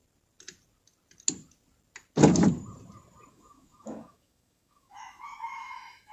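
A few light clicks and one loud clunk, about two seconds in, from hands working inside a stripped car door. Near the end a rooster crows once, for about a second and a half.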